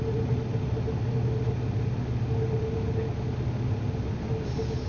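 On-board sound of a NABI 40-SFW transit bus with a Cummins ISL9 diesel engine, running with a steady low rumble and a pulsing hum. A brief hiss comes in near the end.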